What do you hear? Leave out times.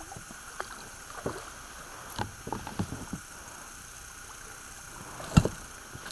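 Water splashing and sloshing at the side of the boat as a hooked pike is led into a landing net and lifted aboard.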